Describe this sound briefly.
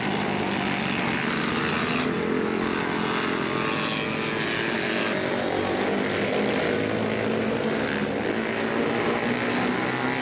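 Flat-track racing motorcycle engines at racing speed, with several engine notes rising and falling in pitch as the bikes rev down the straights and ease off into the turns.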